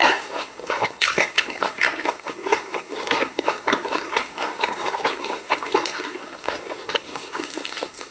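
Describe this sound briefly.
Close-miked chewing of braised pork trotter and kimchi, with many small wet mouth clicks and smacks.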